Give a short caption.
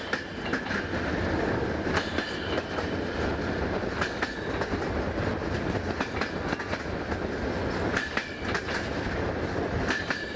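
Passenger coach wheels running on the rails at speed, heard from an open coach window: a steady rumble broken by irregular clicks and clacks over the rail joints, with a thin steady high tone running underneath.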